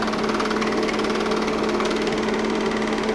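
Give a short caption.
8mm film projector running: a steady motor hum with two held tones under a fast, even mechanical rattle from the film transport.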